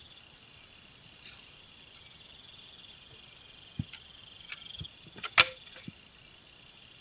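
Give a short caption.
Night insects chirping in a quick, even pulse.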